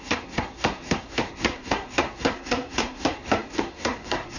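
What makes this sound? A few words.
power hammer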